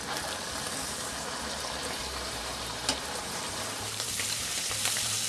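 Thin slices of marinated beef sizzling in hot oil in a frying pan, with a few sharp clicks of metal tongs against the pan as the slices are turned. The sizzle grows louder about four seconds in.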